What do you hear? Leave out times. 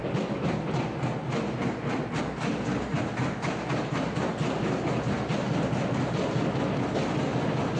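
Rhythmic soundtrack.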